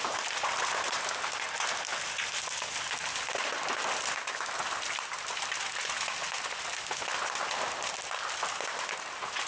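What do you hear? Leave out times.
Burning timber-framed building crackling and popping: many sharp irregular cracks over a steady rushing noise.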